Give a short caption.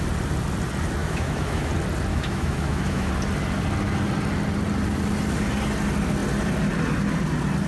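Road traffic engine noise throughout.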